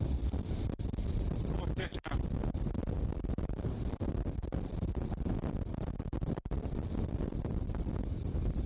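Heavy wind buffeting on the microphone of a camera carried on a moving bicycle: a dense, steady low rumble with a brief dip about two seconds in.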